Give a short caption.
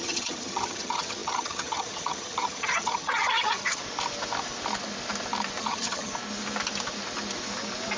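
Light clicks and taps of a plastic rear spoiler being handled and set against a car's trunk lid.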